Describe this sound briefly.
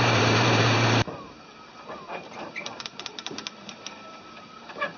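Small boat's outboard motor running steadily, heard from on board as a low engine hum with a rushing hiss.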